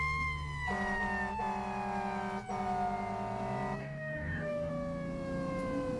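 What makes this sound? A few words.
fire truck siren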